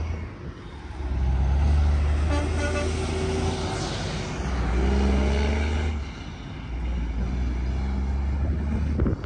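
Semi-trucks passing on the highway one after another, a deep engine-and-tyre rumble swelling three times. A brief horn toot sounds about two and a half seconds in.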